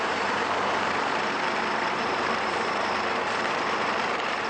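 A motorcycle riding through city streets, heard from a camera mounted on the bike: a steady, even rush of engine, wind and road noise with no breaks.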